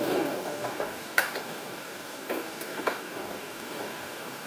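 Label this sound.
sewing machine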